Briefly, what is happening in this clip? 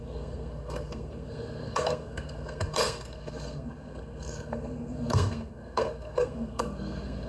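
Metal wire beaters of an electric hand mixer clicking and clacking against each other and the mixer body as they are pushed into their sockets, the mixer itself not running. A few sharp, separate clicks.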